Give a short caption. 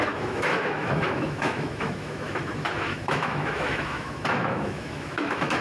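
Steady machinery running on a fish-factory deck, with irregular metal bangs and clatter as frozen fish blocks are knocked out of freezer trays and slid onto a steel conveyor chute. A handful of louder bangs stand out among the smaller knocks.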